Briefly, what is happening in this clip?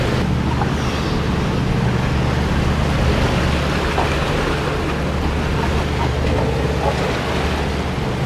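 Wind and rough sea rushing past a sailing catamaran under way, with a steady low rumble underneath.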